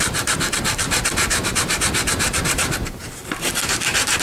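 Sandpaper rubbed by hand over a convertible top, smoothing down a cured super-glue repair: quick, even back-and-forth strokes, with a brief pause about three seconds in.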